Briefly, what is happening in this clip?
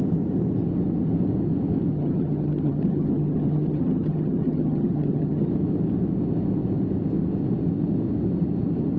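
Steady, loud cabin roar inside an Airbus A330-300 climbing out after takeoff: its Rolls-Royce Trent 700 turbofans under power, with airflow over the fuselage, heard from a seat beside the wing.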